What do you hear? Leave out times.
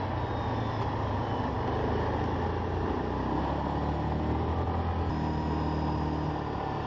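ATV engine running as the quad is ridden along a dirt road.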